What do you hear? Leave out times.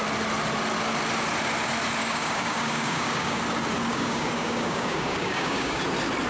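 Heavy truck with a trailer rolling slowly past at close range: a steady diesel engine drone at one pitch over loud tyre and road noise.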